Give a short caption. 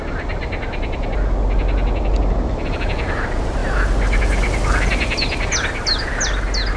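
A chorus of frogs croaking in rapid pulsed calls.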